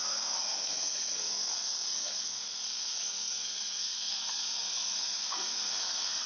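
Air hissing steadily out of an open bleed valve on a cast iron radiator as the drained heating system refills. The air is still venting and no water has reached the valve yet.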